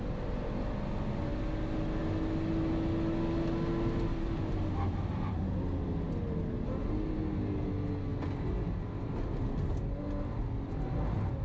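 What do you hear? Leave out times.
Porsche 911 997 GTS's 3.8-litre flat-six, heard from inside the cabin, lapping a race track: revs climb repeatedly under acceleration and fall back on lifts and shifts, with stretches held steady through faster sections, over constant road and tyre rumble.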